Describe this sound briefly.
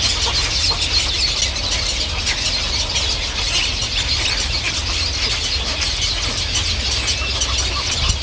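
A dense, steady chorus of high chirping and squealing birds.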